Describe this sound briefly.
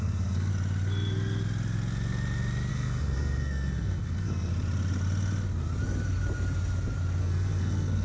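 Royal Enfield Interceptor 650's parallel-twin engine running steadily under way, its note shifting a couple of times.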